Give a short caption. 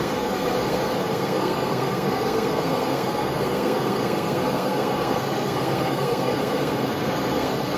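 Handheld gas torch burning with a steady hiss, its flame heating a copper pipe joint for soldering with lead-free solder.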